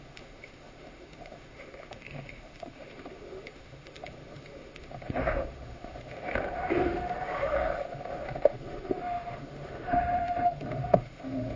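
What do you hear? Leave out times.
Muffled underwater ambience heard through a camera housing.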